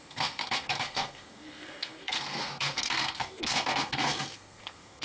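1968 Commodore 2200 portable manual typewriter being worked with its cover off: a quick run of sharp type-bar clacks, then longer rattling mechanical noises, and one loud single clack about four and a half seconds in.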